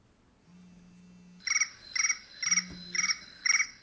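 Mobile phone ringing: a short, high, trilling ringtone repeated about twice a second, starting a little under two seconds in. A low hum sounds twice, about a second in and again near three seconds.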